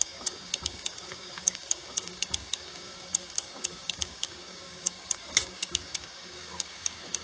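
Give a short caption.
6-inch-scale Samson miniature steam engine running on slow tick over.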